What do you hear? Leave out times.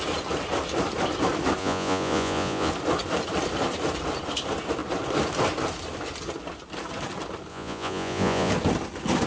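B&B oak lump charcoal pouring from a paper bag into the steel bowl of a Weber Smokey Mountain smoker: a steady clatter of lumps tumbling onto the charcoal grate and each other.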